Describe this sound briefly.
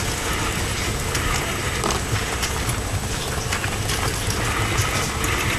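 Pet mice scurrying over wood-shaving bedding and the cage's plastic and wood: a light crackling patter with scattered small clicks over a steady hiss.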